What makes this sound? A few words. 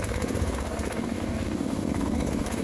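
machine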